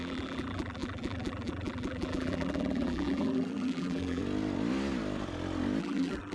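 Two-stroke 300cc enduro dirt bike engine working hard at low speed, the revs rising and falling in repeated throttle blips. Frequent sharp clicks and knocks run through it.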